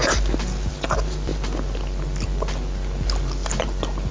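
A person biting into a large matcha-and-cream snow mochi (xuemeiniang), with a sharp bite about a third of a second in, then chewing it with scattered small mouth clicks.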